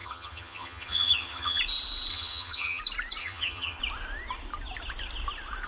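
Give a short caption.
Recorded birdsong from a nature sound track: many small birds chirping and calling in quick, overlapping short notes and gliding whistles.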